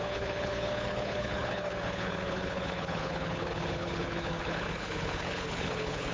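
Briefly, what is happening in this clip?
1948 Farmall H tractor's four-cylinder gasoline engine running.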